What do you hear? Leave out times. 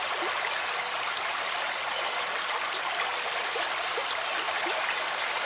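Small waves on a choppy lake lapping and splashing against shoreline rocks, a steady wash of water with no letup.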